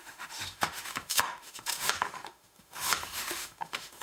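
Kitchen knife slicing through a raw Korean radish and knocking on a plastic cutting board, unhurried cuts about one a second.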